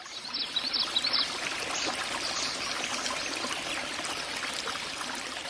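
Water of a small stream cascading over rocky steps, a steady rushing that fades in at the start, with a few short high chirps about a second in.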